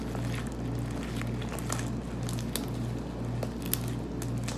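Homemade glue-and-detergent slime being squeezed and kneaded by hand, squishing softly with scattered small clicks and pops as it stretches and folds.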